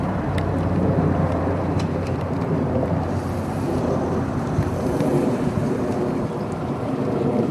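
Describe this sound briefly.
A small kids' vehicle motor running steadily at low speed, a low even hum that rises and falls a little as the ride goes on.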